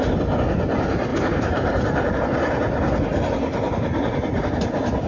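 Heritage railway carriage running along the track: a steady rolling rumble and rattle of wheels on rails, with irregular faint clicks.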